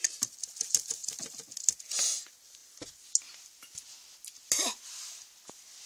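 Handling noise of plastic dolls and toy dollhouse pieces: a quick run of light clicks and taps, then a few single knocks, a brief rustle, and a louder bump about four and a half seconds in.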